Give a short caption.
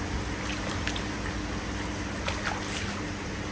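Pond water splashing and sloshing as koi nets are worked through it to catch a fish, with several short splashes over a steady low hum.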